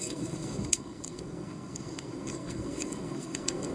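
Small clicks and taps of plastic model-kit parts being handled and pressed together, with one sharper click about a second in and fainter ones later, over a steady low background hum.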